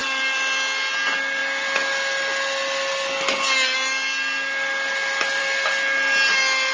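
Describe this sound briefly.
Thickness planer running and cutting wood: a steady high whine over a hissing cut.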